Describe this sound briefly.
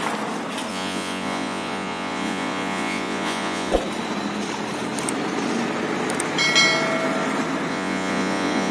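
Turbocharged Nissan UD diesel truck engine running under way, heard from the cab with the window open.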